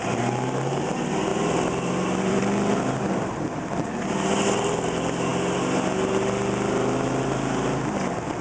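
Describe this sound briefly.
1969 Plymouth Road Runner's 440 V8 heard from inside the cabin while driving.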